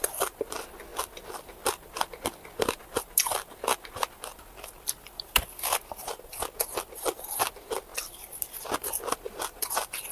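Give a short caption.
Close-miked crunching and chewing of shaved ice: a rapid run of crisp, crackling bites, mouthful after mouthful, with brief lulls between them.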